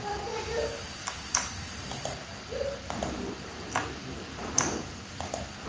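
Computer mouse clicking, about a dozen sharp, irregularly spaced clicks, each one a selection on screen.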